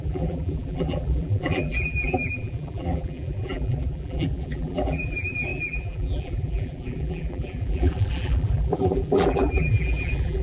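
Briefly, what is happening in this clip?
Scattered sharp metallic clicks and taps as bolts and metal parts of a pressure-washer pump are handled and fitted by hand.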